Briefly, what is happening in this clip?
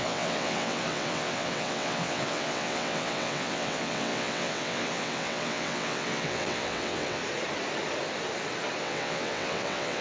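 Fast, turbulent river water rushing over shallow rapids and around old wooden bridge piles: a steady, even rushing noise.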